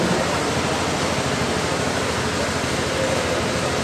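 A steady, even rushing noise with no distinct events.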